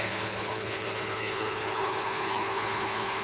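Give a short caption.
Small unmanned crop-spraying helicopter flying low overhead, its engine and rotor making a steady, high-pitched mechanical drone.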